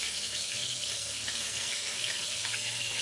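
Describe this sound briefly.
Long strips of eggplant shallow-frying in hot oil in a stainless steel pan, sizzling steadily.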